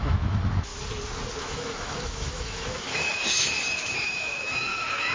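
Forklift engine running with a heavy low rumble, heard from the driver's seat. About half a second in it cuts off sharply to a steady hiss, and a high steady whine joins past the middle.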